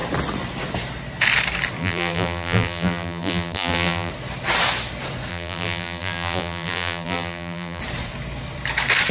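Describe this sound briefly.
Household handling noises: irregular knocks, taps and rustling, with a steady low hum underneath.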